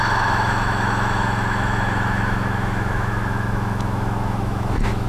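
A long, slow exhale through the mouth that fades out over the first couple of seconds, over a low steady hum; a single sharp click about five seconds in.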